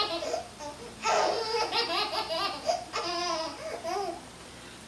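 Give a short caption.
A baby belly laughing uncontrollably: several bouts of rapid, pulsing high-pitched laughter with short breaths and pauses between them.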